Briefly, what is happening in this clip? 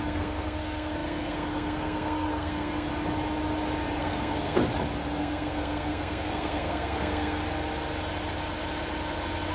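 Concrete line pump and truck mixer running with a steady drone.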